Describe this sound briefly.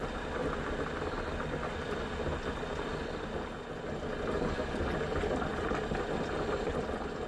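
Soup bubbling at a boil in an aluminium pot on a portable gas stove, a steady bubbling and crackling.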